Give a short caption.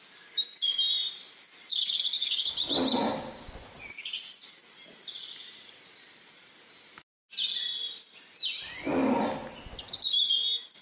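Tiger roaring.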